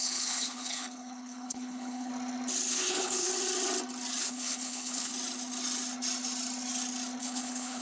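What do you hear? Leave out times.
Wood lathe running with a steady motor hum while a hand-held turning tool cuts into a spinning wooden blank, a rough scraping hiss of shavings coming off.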